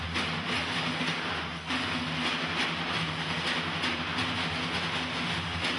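An ensemble of large frame drums played by hand in unison, giving a dense, steady rumble under a driving beat of sharp strokes.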